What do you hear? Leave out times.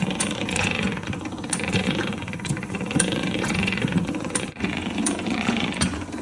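Hand-cranked cast-iron pillar drill turning by its flywheel handwheel and bevel gears, the twist bit cutting through the centre of a small toothed pulley.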